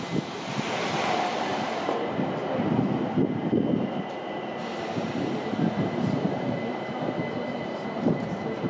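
ÖBB S-Bahn train approaching the platform, a steady rumble with a thin, steady high whine from the rails that sets in about half a second in.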